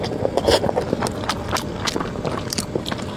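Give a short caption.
Close-miked eating: chewing and biting through mouthfuls of a rice bowl topped with braised eggplant and chilli-fried egg. Frequent small clicks run throughout.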